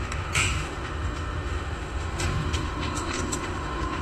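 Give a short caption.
A cat crunching dry kibble: faint, irregular crisp clicks of chewing.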